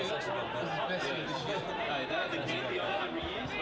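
Indistinct chatter: several people's voices talking over one another close to the microphone, at a steady level.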